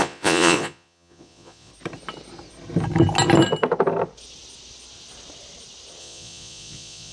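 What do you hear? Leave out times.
Metal clanking and scraping as an OTC C-frame ball joint press and its adapter cups are worked and taken off a steel steering knuckle.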